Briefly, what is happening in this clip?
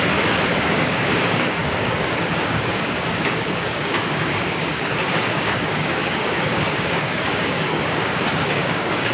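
Heavy rain pouring onto a flooded paved courtyard, a dense steady hiss of drops splashing into standing water.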